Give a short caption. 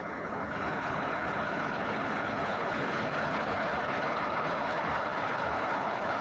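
Truck-mounted loader crane running: the truck engine powers the crane hydraulics in a steady hum with a faint whine while the boom and grab are folded in. The sound grows slowly louder.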